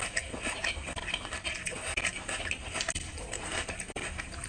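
Close-up chewing of a person eating soft luchi bread with chicken liver curry: irregular small mouth clicks and smacks.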